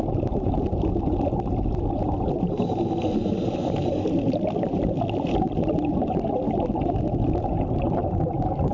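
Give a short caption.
Scuba diving heard underwater: a steady low rumble.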